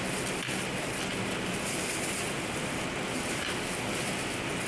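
Steady hiss of rain, with a few faint clicks and taps as the potted plant and soil are handled.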